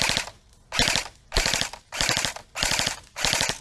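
Airsoft rifle firing full-auto in short rapid bursts of about five shots each, a burst every half to two-thirds of a second.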